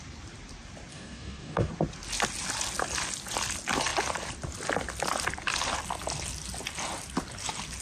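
Hands squeezing and mixing raw beef chunks with sliced onions and oil in a plastic bowl: irregular wet squelching and crackling. A sharp knock about one and a half seconds in is the loudest sound.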